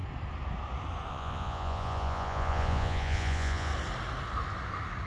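A passing vehicle: steady traffic-like noise that swells to a peak about three or three and a half seconds in and then eases off, over a low wind rumble on the microphone.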